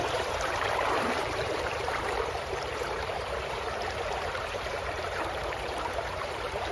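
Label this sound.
water splashing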